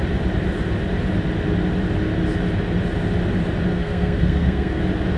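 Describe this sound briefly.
Steady drone of a Stadler Class 755 FLIRT bi-mode train's diesel power pack, heard from inside the train while under way, with a low rumble and a few steady hum tones.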